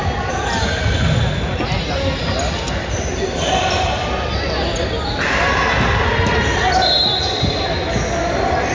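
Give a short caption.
Indoor basketball gym ambience: a basketball bouncing on the hardwood court and voices echoing around a large hall, with a few short high-pitched squeaks.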